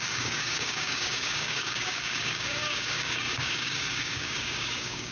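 Brinjal and green pea curry sizzling in a hot pan where water has just gone in, stirred with a wooden spatula. The hiss slowly dies down, with a single sharp click about three seconds in.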